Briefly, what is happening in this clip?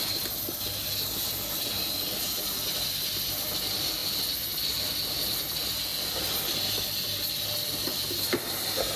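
Robotic milking machine running with its teat cups on a cow's teats: a steady hissing over a low hum.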